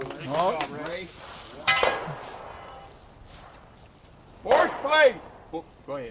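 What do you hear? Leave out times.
Men's voices talking in the open.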